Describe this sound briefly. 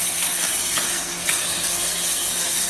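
Hydraulic metal-chip briquetting machine running: the chip conveyor carries metal turnings with a steady metallic scraping and hiss, over the hum of the hydraulic power unit, which changes pitch a few times.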